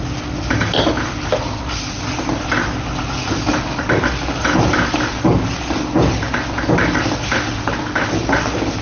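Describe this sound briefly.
Chopped spinach sizzling in hot oil and chickpea-flour paste in a stainless steel kadai, with a wooden spatula stirring and scraping against the pan in many short strokes.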